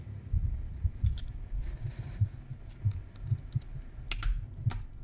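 Olympus Pen E-PL8 mirrorless camera handled in the hands: faint rubbing and scattered small clicks, with a quick cluster of sharper clicks near the end.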